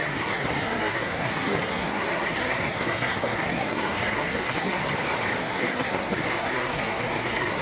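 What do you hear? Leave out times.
Water of a shallow, rocky mountain stream rushing over boulders and through small rapids: a steady, even rush.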